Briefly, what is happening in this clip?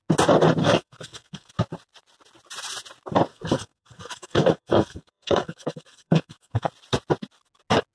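Kitchen storage canisters and their lids being handled, moved and set down on a countertop: irregular knocks and clunks with a few short scrapes.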